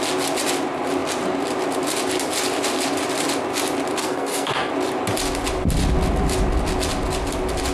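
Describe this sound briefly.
QiYi WuJi 7x7 speed cube being turned fast, a dense run of plastic clicks and clacks as its layers are spun.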